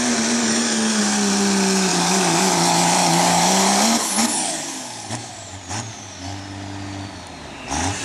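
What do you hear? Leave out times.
Diesel pickup truck engine at full throttle, pulling a weight sled.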